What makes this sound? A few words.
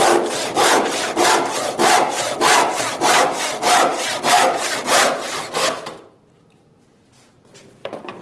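handsaw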